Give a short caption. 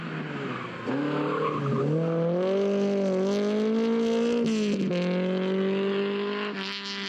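A historic rally car's engine revving hard as it accelerates past, its pitch climbing and falling with each gear change.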